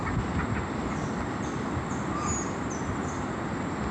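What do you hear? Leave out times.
Wild birds calling: a run of short, high chirps, with a few lower notes, over a steady low rumble and a constant thin high whine.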